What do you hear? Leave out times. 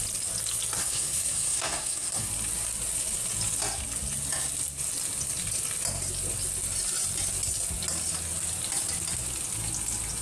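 Sliced shallots sizzling in hot oil in a stainless steel wok, being sautéed until fragrant.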